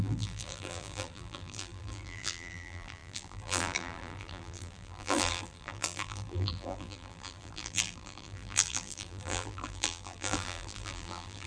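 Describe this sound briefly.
Close-miked chewing and mouth sounds of someone eating saucy braised rib and glass noodles, with many small sharp clicks of wooden chopsticks against a ceramic bowl.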